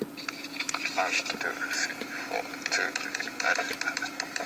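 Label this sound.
tapping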